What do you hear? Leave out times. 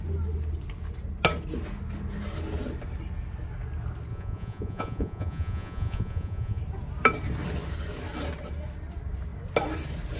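A wooden spatula stirring raw beef and masala in a clay pot: a wet, steady mixing noise with four sharp knocks of the spatula against the pot.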